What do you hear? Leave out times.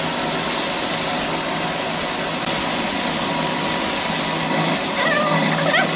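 Hand sanding a spinning turned wooden baluster on a lathe: a steady hiss of sandpaper rubbing on the wood.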